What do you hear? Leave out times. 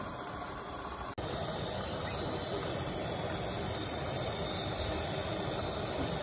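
Steady outdoor night ambience: a hiss with insects chirping.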